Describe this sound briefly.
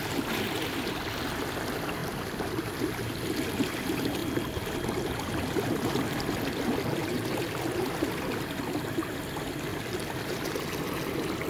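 Steady rushing and trickling of water along a kayak's hull as the boat moves through the water.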